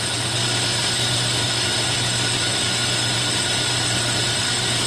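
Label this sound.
metal lathe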